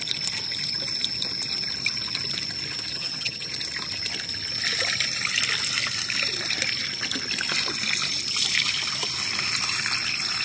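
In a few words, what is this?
pouring water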